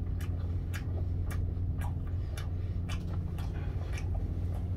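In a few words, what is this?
chewing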